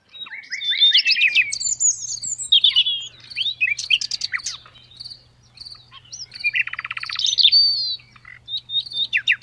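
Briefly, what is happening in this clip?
Common nightingale singing: varied phrases of whistled notes and rapid trills, separated by short pauses.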